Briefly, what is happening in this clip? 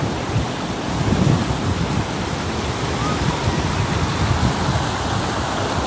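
Muddy floodwater rushing and churning in a steady roar, with wind buffeting the microphone in irregular low thumps.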